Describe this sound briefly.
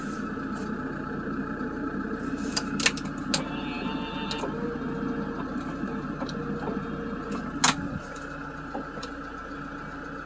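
Steady mechanical hum of the 2012 Kia Bongo truck idling, heard from inside its cab, with scattered clicks and a few short rustles of handling.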